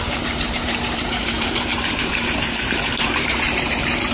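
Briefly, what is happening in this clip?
Decorative waterwheel turning in a pond, with water splashing and churning at its base, a steady hum and a fast, even ticking. The sound grows gradually louder.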